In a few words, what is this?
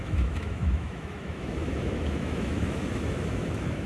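wind noise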